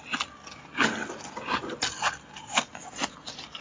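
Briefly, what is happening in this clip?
Soft, powdery freezer frost crunching as it is bitten and chewed close to the microphone: many short, irregular crunches.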